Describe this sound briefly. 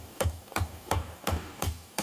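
Hatchet chopping a wooden branch against a wooden block.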